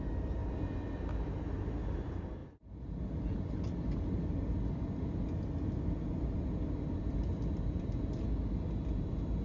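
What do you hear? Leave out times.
Jet airliner cabin noise heard from a window seat on final approach: a steady rumble of engines and airflow.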